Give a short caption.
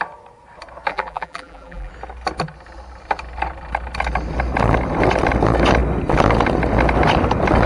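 Mountain bike and mounted camera rattling over a dirt trail, with wind buffeting the microphone. It starts with scattered clicks and knocks.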